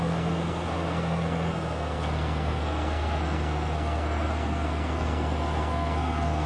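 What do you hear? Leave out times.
Steiger articulated four-wheel-drive tractor's diesel engine running steadily.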